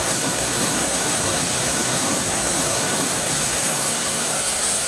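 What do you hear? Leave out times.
Wood-Mizer LT40 band sawmill running under load, its engine droning steadily and the band blade hissing through a large pecan log.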